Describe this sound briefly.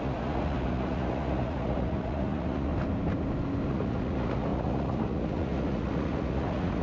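Vehicle driving at steady speed: a constant rush of wind and tyre noise, with a faint engine hum underneath.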